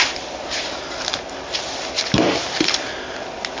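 A metal ticket-book holder being handled out of a nylon duty-bag pouch. It makes soft rustling, one sharp knock a little past halfway and a lighter knock just after.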